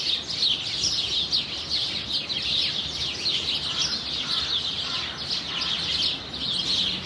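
A chorus of small songbirds chirping, with many quick, high, downward-slurred calls overlapping without a break.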